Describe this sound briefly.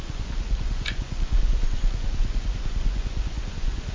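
Phillips screwdriver turning out a small screw at the aluminium bottom edge of an iMac, with a few scattered light metallic clicks and clinks over a steady low hum.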